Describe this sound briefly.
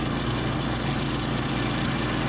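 Small engines running steadily, belt-driving a PE-100x150 jaw crusher and a chain mill as crushed ore is fed through and milled to dust.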